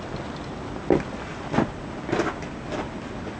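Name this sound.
pressure washer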